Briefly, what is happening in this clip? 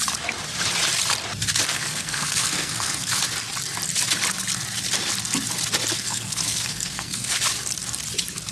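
Wet sand-cement clumps crumbled by hand in a basin of water: a steady gritty crackle as the clumps break apart, with water sloshing and trickling off the hands.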